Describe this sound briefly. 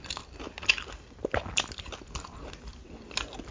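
Close-miked chewing and crunching of rice and fried food eaten by hand, with many irregular sharp crunches throughout.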